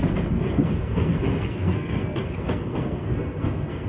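New York City subway train running at speed, heard from inside the car: a steady rumble of wheels on the rails with a light clickety-clack.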